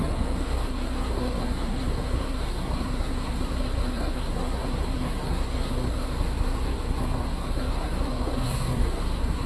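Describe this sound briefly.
Diesel engine of a SANY crawler excavator running steadily under hydraulic load, its note rising and easing as it digs.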